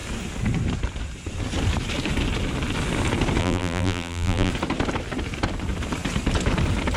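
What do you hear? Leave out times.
Mountain bike ridden fast down a dirt and stony forest trail, heard from a chest-mounted camera: tyres rolling over loose ground and the bike rattling, with a steady stream of knocks from bumps and impacts.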